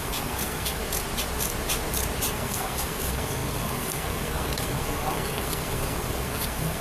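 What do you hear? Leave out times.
Scissors snipping through folded craft paper: a faint run of small, repeated snips, with a few sharper clicks later on.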